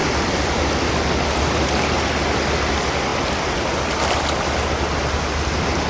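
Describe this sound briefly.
Seawater washing and swirling, a steady hiss of moving water with a few faint ticks.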